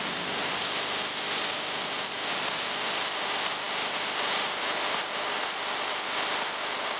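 A steady hiss, with a low rumble coming in near the end.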